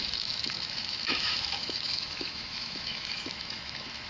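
Oliebollen deep-frying in a pot of hot oil: a steady sizzle that grows a little quieter near the end. About a second in, metal tongs clink once against the pot, and a few faint pops sound.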